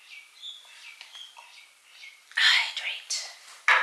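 Close rustling of a sleeve and hand brushing against the camera as it is reached for, loudest in two bursts in the second half, with a sharp knock on the camera just before the end. A few short, faint high chirps come in the first half.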